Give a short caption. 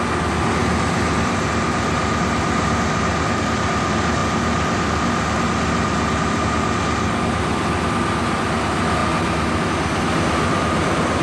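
Three-phase 380-volt hermetic compressor of a bridge air-conditioning unit running, a loud steady machine hum with a constant high whine over it.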